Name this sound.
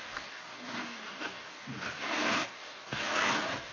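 wool carding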